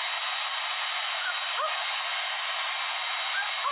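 Handheld hair dryer running steadily: an even rushing hiss with a thin high whine in it, cutting in abruptly right at the start.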